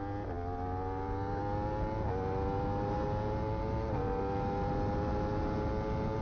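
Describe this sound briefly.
Sport motorcycle engine pulling through the gears.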